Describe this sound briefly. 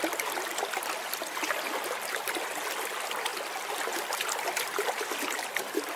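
Running water flowing and trickling steadily, a continuous splashing rush dotted with many small, quick splashes.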